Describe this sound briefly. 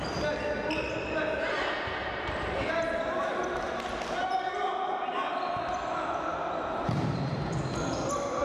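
Futsal ball being kicked and bouncing on a wooden sports-hall floor, many short knocks echoing in a large hall, with players' shouts and calls over the play.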